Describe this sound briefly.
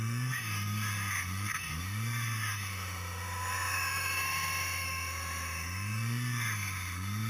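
Turbocharged Arctic Cat 1100 snowmobile engine ridden on the throttle, its pitch swinging up and down with repeated revs.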